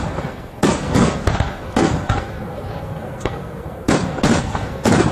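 Aerial firework shells bursting, about a dozen sharp bangs at irregular intervals, each trailing off in an echo.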